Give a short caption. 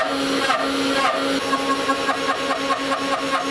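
MPCNC router's spindle running while its stepper motors drive a 60-degree V-bit down into black-painted plywood again and again, drilling halftone holes.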